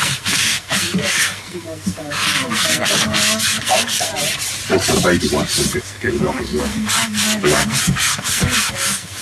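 A cloth rubbing over a freshly waxed, chalk-painted cabinet in repeated short strokes, buffing off the excess wax.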